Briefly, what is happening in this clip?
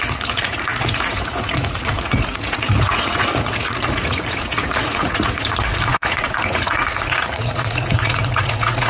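Wontons shallow-frying in hot vegetable oil: a steady sizzle with dense, fine crackling as the wrappers turn brown. A low steady hum lies underneath.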